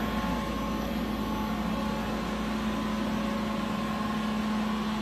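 Steady machinery hum with a constant low tone and a fainter higher tone.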